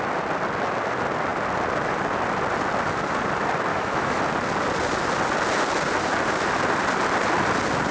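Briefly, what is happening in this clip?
Steady rush of wind over a helmet-mounted camera's microphone on a motorcycle travelling at road speed, with road and tyre noise blended in.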